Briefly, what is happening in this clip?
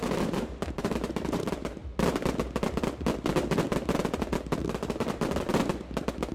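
Fireworks finale.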